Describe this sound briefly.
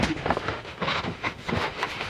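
A large paper poster sheet rustling and crinkling as it is handled, with scattered clicks and taps.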